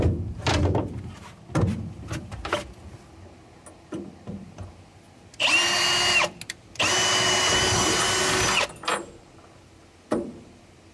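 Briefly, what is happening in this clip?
Cordless power tool whining in three runs.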